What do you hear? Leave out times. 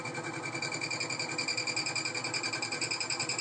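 Boxford lathe running an end mill across the face of a small nut held on the compound slide: milling in the lathe, a steady machining sound with a fast rhythmic pulsing and a high whine.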